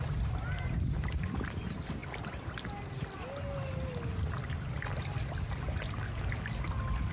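Water splashing and slapping as a crowd of fish churn at the surface, over a steady low rumble.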